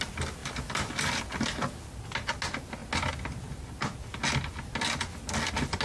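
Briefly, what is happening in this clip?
Hand ratchet with an 8 mm socket clicking in quick runs, broken by short pauses, as the screws holding the fan motor to the plastic fan shroud are backed out.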